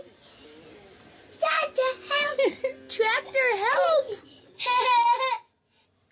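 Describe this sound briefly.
A toddler boy laughing and squealing in several excited high-pitched bursts, the pitch sliding up and down.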